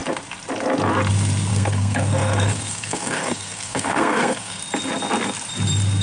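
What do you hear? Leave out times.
Chopped green chillies frying in hot oil in a kadhai.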